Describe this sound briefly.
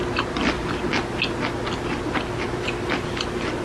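Close-miked chewing and crunching of a mouthful of spicy squid salad with broccoli and onion.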